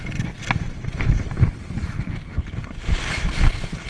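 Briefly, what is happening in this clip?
Skis carving turns on packed piste snow.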